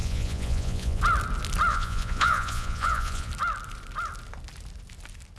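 A crow cawing six times in an even series about half a second apart, over a low rumble with scattered crackles. The sound fades down toward the end.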